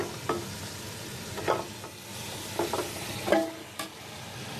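Hot oil sizzling in a metal pot as marinated beef chops are tipped in from a steel bowl onto frying tomatoes and stirred with a wooden spoon. There are about six sharp knocks and clinks of metal on metal along the way.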